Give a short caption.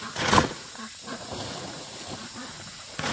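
Cut leafy branches rustling and swishing as they are dragged and tossed onto a pile, in about five separate bursts, two of them longer than the rest.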